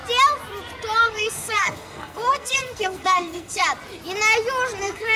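A young boy talking in a high child's voice, its pitch rising and falling in a lively way.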